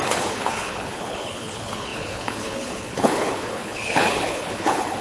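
Tennis ball bounced on a hard court by the server readying to serve: three short knocks under a second apart in the second half, over outdoor background noise.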